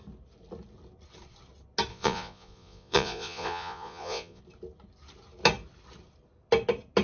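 Spoon stirring sliced apples and butter in a metal pot, scraping through the fruit and knocking sharply against the pot's side now and then, with three quick knocks close together near the end.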